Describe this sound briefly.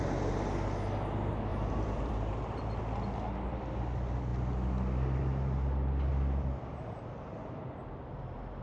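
Heavy semi-trucks running past on a highway: steady engine drone and tyre noise.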